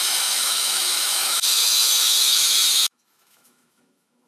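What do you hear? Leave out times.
Angle grinder cutting through an old steel water pipe.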